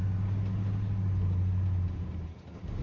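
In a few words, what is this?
truck engine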